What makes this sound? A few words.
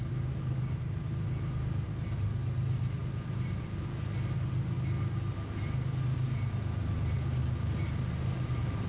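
train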